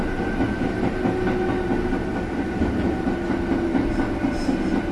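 Kintetsu 21000-series Urban Liner plus electric train running along the track, heard from inside the driver's cab: a steady rumble of wheels and running gear with a few steady humming tones over it.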